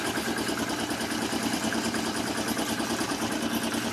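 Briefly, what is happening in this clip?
A low hum with a few clicks.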